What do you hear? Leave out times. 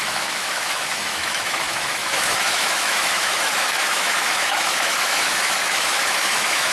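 Steady rain, an even hiss of countless drops.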